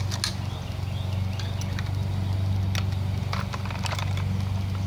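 AR-15 rifle being handled: a sharp metallic click about half a second in as the action is worked to chamber a primed empty case, then a few faint clicks, and a loud sharp knock right at the end. A steady low hum runs underneath.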